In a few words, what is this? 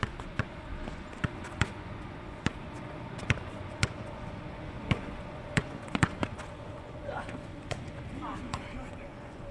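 basketball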